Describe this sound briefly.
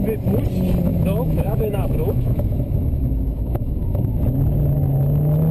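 Renault Clio Sport rally car's engine running hard under load, heard from inside the cabin.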